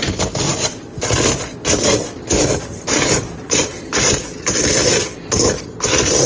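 Ritz crackers being crushed with a stone pestle in a stainless steel mixing bowl: a run of sharp crunching strikes, about two a second, as the crackers break down into fine crumbs.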